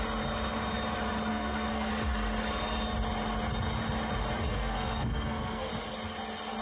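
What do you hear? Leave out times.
A REX electric pipe threading machine running steadily, its motor turning a black steel pipe while the die head cuts threads into it.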